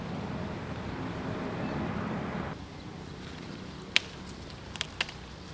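A steady rushing noise with a low hum stops abruptly about two and a half seconds in. Then come a few sharp snaps as green fruit is pulled by hand from the branches, its stems breaking, the first snap the loudest.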